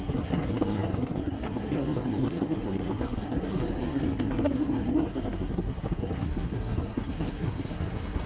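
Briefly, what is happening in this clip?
Flats skiff's outboard motor running at speed with wind and water rushing past.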